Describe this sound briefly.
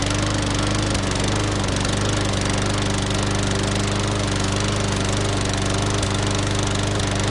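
Briggs & Stratton lawnmower engine running steadily just after starting, burning off excess oil that had flooded its carburettor when the mower was tipped on its side, so it smokes from the exhaust.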